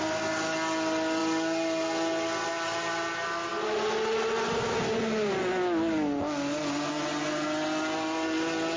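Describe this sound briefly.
BMW E36 M3 hillclimb car's S54 straight-six at high revs.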